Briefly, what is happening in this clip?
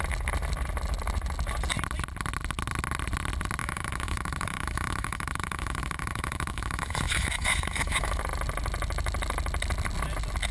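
Honda Rincon 680 ATV's single-cylinder engine running steadily as the quad rides over a rough gravel trail, a continuous low rumble. Tyres crunch on the gravel and the machine jolts on bumps, adding frequent short knocks.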